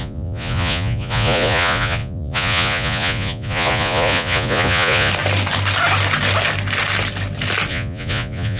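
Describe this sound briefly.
Aluminium foil crinkling and crumpling as it is handled and folded around a chicken breast, in irregular bouts with short pauses, over a steady low hum.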